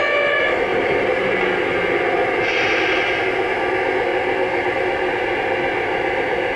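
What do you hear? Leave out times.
Steady mechanical hum as a Millhouse River Studio O-gauge model turntable rotates its bridge, carrying a model diesel locomotive.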